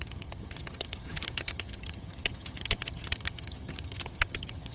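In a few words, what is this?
campfire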